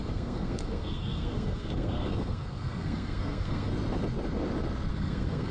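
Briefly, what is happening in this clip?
Motorcycle being ridden at speed on an open road: a steady rumble of engine, wind and road noise.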